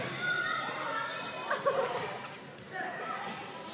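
Echoing gymnasium ambience: distant children's voices and a basketball bouncing on the wooden court.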